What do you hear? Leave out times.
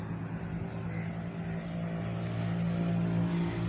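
A motor vehicle's engine running, with a steady low hum that grows gradually louder, as if it is drawing nearer.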